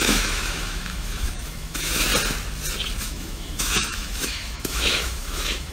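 Metallic foil crinkling and slime squishing as a small plastic racket-shaped tool pokes and scrapes through crumpled gold foil over slime, in a series of short rustles.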